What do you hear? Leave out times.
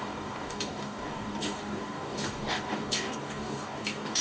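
Metal fork scooping a soft cream dessert out of a foil tray, with scattered light clicks and scrapes, mixed with close-up wet biting and chewing.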